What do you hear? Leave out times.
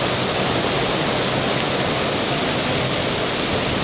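Steady hiss of heavy rain, with a faint low drone beneath it from a speedboat's four outboard engines.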